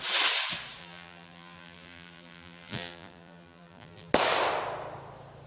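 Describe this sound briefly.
A black-powder model rocket fired from a shoulder-held launcher tube.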